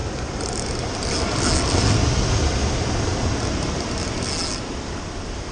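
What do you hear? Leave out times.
Ocean surf washing against a rocky shore, with wind on the microphone.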